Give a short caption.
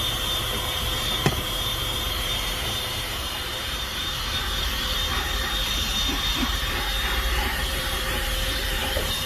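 Bullsone Power Max Ultra 12 V cigarette-lighter handheld car vacuum running steadily with a thin high whine, its nozzle rubbing and scraping over floor carpet, with a few short knocks against the trim.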